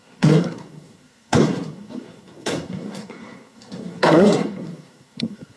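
A series of thuds and knocks: four loud ones roughly a second apart, the last one drawn out, with smaller knocks between them.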